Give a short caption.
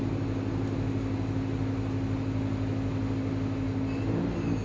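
CNC lathe boring a steel bore with a solid carbide boring bar under high-pressure coolant: a steady hiss of coolant spray over the machine's running hum.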